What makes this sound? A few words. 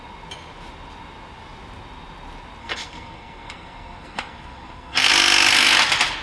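impact wrench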